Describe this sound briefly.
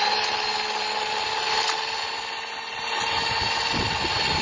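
Remote-controlled model snowblower truck running, its motor giving a steady whine that wavers slightly in pitch as the blower throws snow.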